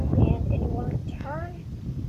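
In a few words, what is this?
wind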